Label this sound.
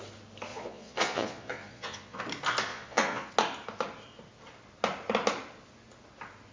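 metal parts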